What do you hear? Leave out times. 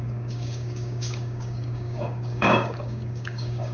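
A person chewing a bite of toast: faint, irregular crisp crunches and mouth clicks over a steady low hum.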